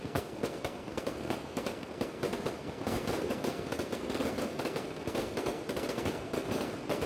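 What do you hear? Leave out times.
Fireworks barrage going off without a break: a dense, unbroken run of rapid bangs and crackles.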